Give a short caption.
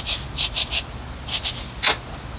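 Hand wire brush scrubbing grime off small brass plane parts in rapid back-and-forth strokes.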